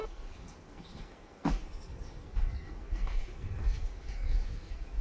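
Scattered bird chirps over a steady low rumble, with one sharp call falling in pitch about one and a half seconds in.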